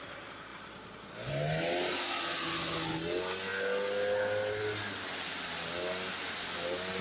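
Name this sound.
scooter engine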